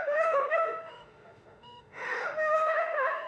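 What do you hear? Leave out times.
A woman crying hard.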